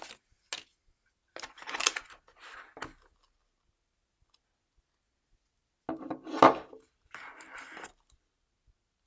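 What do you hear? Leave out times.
Hands handling a smartphone box and its contents: rustling and scraping of cardboard, paper and plastic in three short spells, with light clicks.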